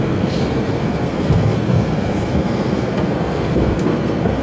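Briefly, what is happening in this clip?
Steady hiss and low rumble of room noise, even and unchanging, with no distinct sound event.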